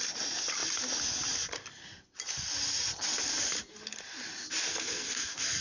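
Hissing, blown whooshes imitating wind, in three long bursts with short breaks between.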